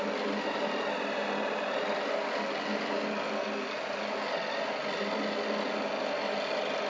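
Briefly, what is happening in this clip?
Electric toothbrush buzzing steadily in the mouth while the teeth are brushed.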